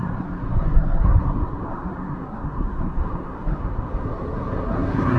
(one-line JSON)
{"title": "houtribdijk: parkstreifen - the city, the country & me: parking lane", "date": "2011-07-06 14:38:00", "description": "traffic noise\nthe city, the country & me: july 6, 2011", "latitude": "52.61", "longitude": "5.44", "altitude": "1", "timezone": "Europe/Amsterdam"}